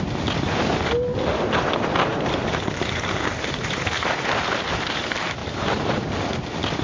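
Skis sliding over hard-packed snow on a downhill run, a dense crackling noise, with wind on the microphone.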